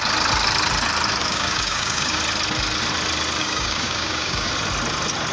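Sonalika DI 42 RX tractor's diesel engine running steadily as the tractor pulls its trailer up onto steel loading ramps.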